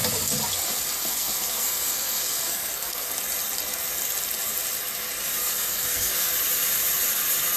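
Cold water running steadily from a kitchen faucet. It splashes onto the stainless-steel sink at first, then pours into a plastic food container as it fills. The running grows a little louder in the second half.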